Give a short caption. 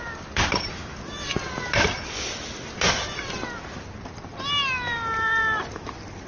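A hatchet chopping thin branches into kindling on a wooden chopping block.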